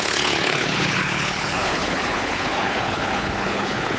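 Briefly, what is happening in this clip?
Road traffic passing: heavy lorry engines and motorbikes with tyre noise, engine notes slowly rising and falling as vehicles go by.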